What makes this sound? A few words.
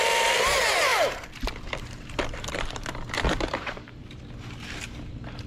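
chainsaw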